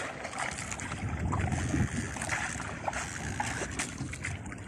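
Wind buffeting the microphone over choppy water splashing and slapping against a small outrigger boat's hull, with a steady low rumble and no engine note.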